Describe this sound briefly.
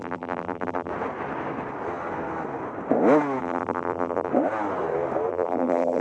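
Off-road motorcycle engine revving hard and falling back over and over, its pitch climbing and dropping with each pull.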